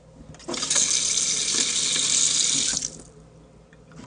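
Water tap turned on, running steadily for about two and a half seconds, then shut off.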